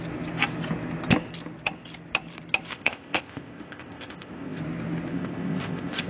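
Wrench working a starter mounting bolt: irregular metallic clicks and clinks, a few a second, with a louder knock about a second in and a quieter stretch near the middle, over a steady low hum.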